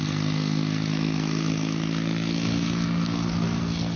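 Engine of a giant-scale RC model WWI German monoplane running at a steady speed, with an even, unchanging pitch.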